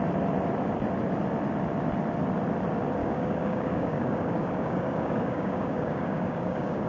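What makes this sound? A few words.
paramotor engine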